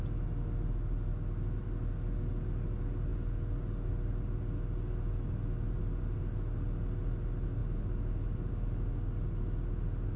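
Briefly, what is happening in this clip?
CAT loader's diesel engine running steadily, a constant drone with a held whine.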